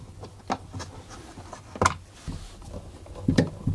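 Screwdriver turning screws out of a fridge's plastic evaporator cover: scratchy rubbing of the bit in the screw heads, with a few sharp clicks.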